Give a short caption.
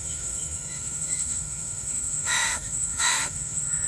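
Crows cawing.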